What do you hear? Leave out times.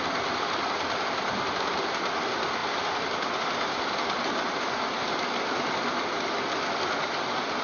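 HO-scale model freight train of covered hopper cars rolling steadily along the track: an even, fairly quiet whir of wheels and running gear on the rails, with a few faint clicks.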